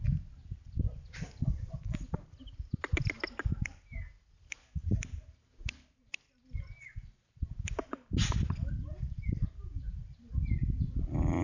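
A dog whining in two drawn-out calls, among scattered knocks and rustles.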